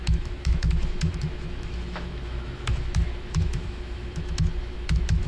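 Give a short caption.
Computer keyboard being typed on: irregular key clicks in short runs as a file name is entered.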